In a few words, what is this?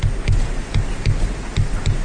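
thumping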